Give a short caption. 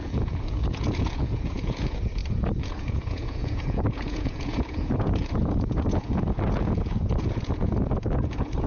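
Mountain bike rolling fast down a dry dirt and rock trail: knobby tyres crunching over dirt and stones, with frequent rattles and knocks from the bike over rough ground.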